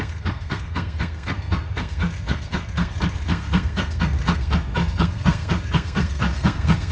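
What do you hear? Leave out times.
GWR pannier tank steam locomotive 9681 working a train of wagons, its exhaust beats in a steady rhythm growing louder as it approaches.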